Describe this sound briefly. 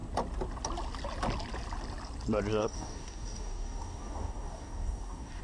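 A hooked alligator gar splashing and thrashing at the water's surface beside a small boat.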